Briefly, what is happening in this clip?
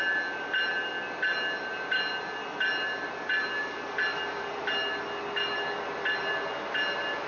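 Siemens Charger SC-44 diesel locomotive idling.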